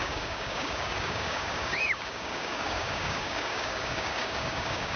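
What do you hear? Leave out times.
A motorboat under way: wind buffeting the microphone and water rushing past the hull and wake make a steady rush, with a faint steady hum underneath.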